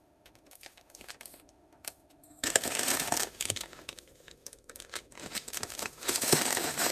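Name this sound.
plastic packaging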